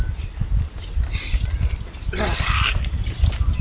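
A short animal call a little over two seconds in, lasting under a second, heard over a constant low rumble.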